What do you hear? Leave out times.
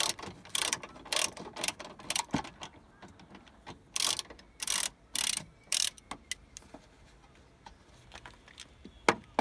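Ratchet wrench clicking in quick strokes as the 12 mm bolts of the battery tray are loosened.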